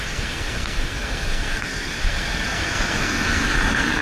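City square ambience: wind rumbling on the microphone over a steady hiss of street traffic and car tyres on cobblestones, with two brief clicks about a half and one and a half seconds in.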